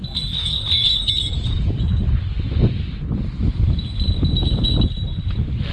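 Wind buffeting the microphone, a continuous low rumble. A thin high ringing comes through it twice, first about half a second in and again for the last second and a half.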